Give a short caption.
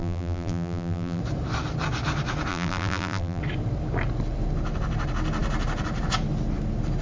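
A #2 HB graphite pencil scratching across drawing paper in short sketching strokes.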